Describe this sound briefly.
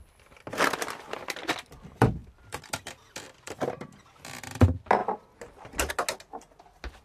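Irregular clicks, knocks and clatters of someone moving about in a camper van's kitchen, opening wooden cabinet doors and handling things, with keys jangling on a belt.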